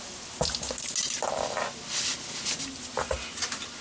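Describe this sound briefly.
Metal parts of a dismantled Robinair two-stage vacuum pump clinking and knocking as they are handled: a scattered run of sharp clicks.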